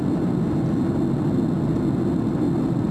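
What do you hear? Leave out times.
Airplane cabin noise in flight: a steady low rumble of engines and airflow.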